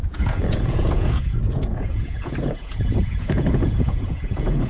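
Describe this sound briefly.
Wind buffeting the camera microphone: a loud, uneven low rumble that swells and dips in gusts.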